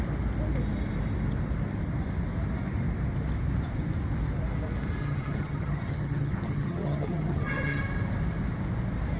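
Road traffic noise with a steady low rumble on the microphone, and a brief vehicle horn toot about seven and a half seconds in.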